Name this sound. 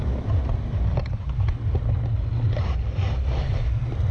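ocean waves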